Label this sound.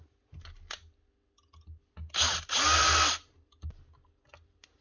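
cordless drill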